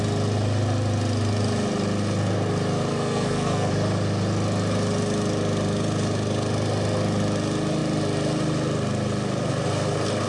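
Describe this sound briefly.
Honda HRX217 walk-behind mower's engine running steadily under load while it cuts grass.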